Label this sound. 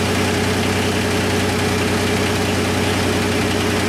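engine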